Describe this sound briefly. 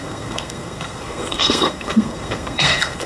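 A short breathy rush of air at the lips over a spoonful of hot curry.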